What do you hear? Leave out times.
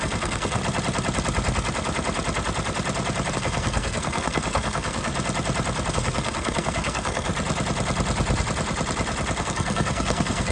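Brother multi-needle embroidery machine stitching at speed: a fast, steady, even clatter of needle strokes as it sews the dense red fill of a rose design.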